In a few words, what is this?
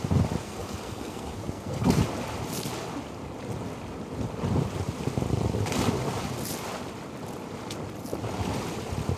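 hot tub water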